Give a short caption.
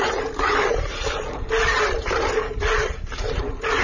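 Goat being milked by hand: streams of milk squirting into a metal pail partly full of frothy milk.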